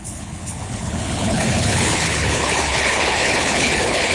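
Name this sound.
passenger train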